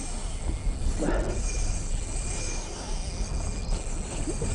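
Strong, gusty wind buffeting the microphone: a steady rushing noise with a low rumble.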